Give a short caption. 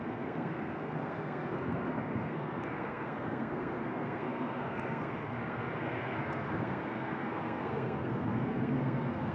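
Boeing 747 freighter's jet engines running, a loud, steady noise that holds at the same level throughout.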